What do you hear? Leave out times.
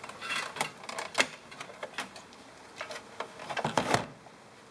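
Handling noise from a plastic plug and a plastic box being fitted together and moved: scattered clicks, knocks and rubbing.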